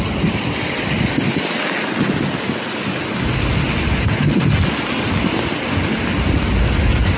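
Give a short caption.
Rain falling hard on wet pavement in a windstorm.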